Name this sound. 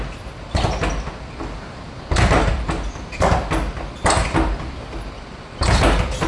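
speed bag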